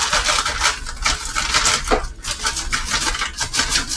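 Frozen shrimp shaken from a plastic bag into a pan: a dense, irregular crinkling and rattling of the bag and the frozen pieces tumbling in.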